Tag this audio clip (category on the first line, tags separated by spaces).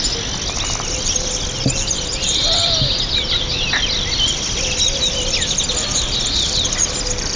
Sound effects > Animals
NATURE FROGS WILDLIFE LAKE BIRDSONG